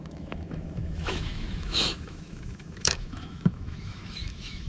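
Wind rumbling on the microphone and water noise around a small inflatable boat, with two short swells of noise in the first half and a few sharp clicks from handling a spinning rod and reel, the loudest about three seconds in.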